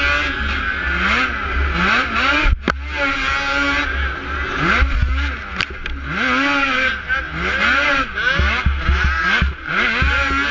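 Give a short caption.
Arctic Cat snocross race snowmobile's two-stroke engine revving hard and falling off again and again as it is raced around the track.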